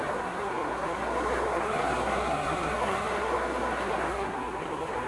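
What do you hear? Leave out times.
Paramotor engine running in flight, its pitch dipping and rising a few times as the engine speed changes.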